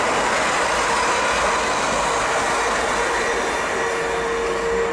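Electric passenger train running past: a loud, steady rush of wheel and rail noise, with a steady whine joining about four seconds in.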